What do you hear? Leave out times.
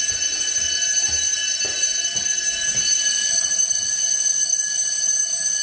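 Building fire alarm bells ringing steadily without a break, sounding for a fire alarm test.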